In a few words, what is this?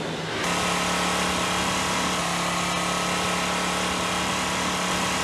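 motorcycle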